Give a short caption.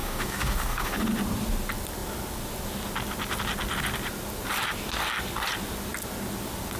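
Pastry brush dabbing and brushing coffee syrup onto a soft chocolate biscuit sponge.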